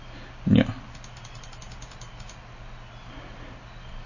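Fast, faint, even ticking of a computer mouse scroll wheel, about ten ticks a second for just over a second, starting about a second in.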